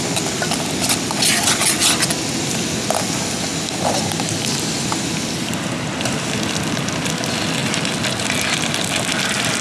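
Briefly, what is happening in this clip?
Chopped onions, tomatoes and green chillies sizzling in oil in a camping pot on a portable gas stove.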